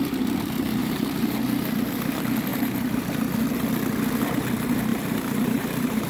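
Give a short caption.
1957 West Bend 7.5 twin-cylinder two-stroke outboard running steadily at low speed in a test tank, its cowling off, with a level, unchanging note. The motor is on a run-in test after a head gasket replacement and broken head bolt repair, being watched for water leaks.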